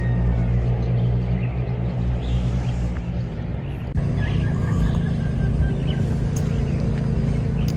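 Outdoor ambience: a steady low hum with small bird chirps now and then. The background changes abruptly about four seconds in, and a couple of faint clicks come near the end.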